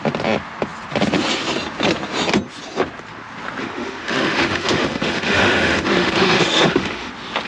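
A metal-framed rear captain seat being lifted out of a pickup's rear cab: irregular knocks and clunks as the seat and its steel base bump the cab, the sharpest a little under two and a half seconds in, then a stretch of rubbing and scraping.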